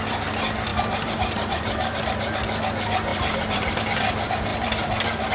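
Wire whisk scraping and rattling against the inside of a pot as it beats a milk, starch and sugar mixture, in quick, even strokes.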